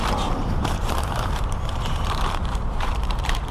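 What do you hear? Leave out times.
Clear plastic packaging crinkling and crackling irregularly as a bagged fuel pump and filter assembly is handled.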